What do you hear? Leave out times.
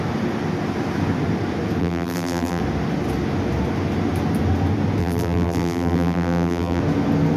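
Cabin noise of a 2015 Gillig 29-foot hybrid bus underway, heard from a passenger seat: a steady drone from its Cummins ISB6.7 diesel and Allison hybrid drive mixed with road noise.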